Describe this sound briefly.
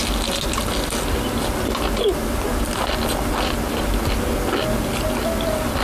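A person biting into and chewing crispy fried street food.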